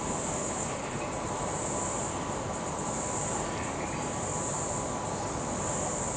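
Rainforest insect chorus: a steady high-pitched buzz that swells and fades about every second and a half.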